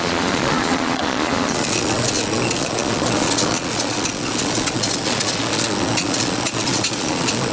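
Handheld metal vegetable peelers scraping the skins off sweet potatoes, a quick irregular run of small clicking, scraping strokes over a steady low hum.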